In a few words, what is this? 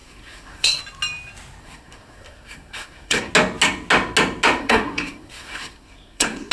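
hammer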